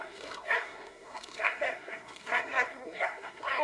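A dog barking: several short, loud barks roughly a second apart, with people's voices between them.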